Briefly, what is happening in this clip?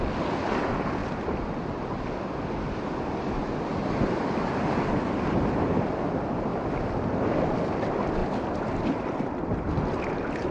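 Ocean surf breaking and washing on the shore, with wind buffeting the microphone.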